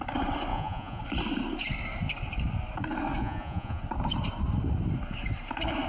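Tennis rally on a hard court: sharp racket strikes on the ball about a second to a second and a half apart. Near the end a crowd breaks into loud cheering and shouting as the point ends.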